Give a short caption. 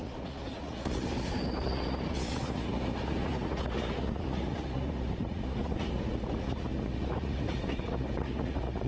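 Kirandul Express passenger train running, heard through an open coach door: wheels clattering on the rails, with brief high wheel squeals as the train takes a curve on its climb.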